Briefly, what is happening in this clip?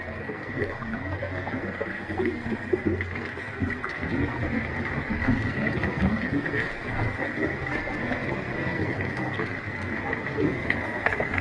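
Underwater drone's own recorded sound.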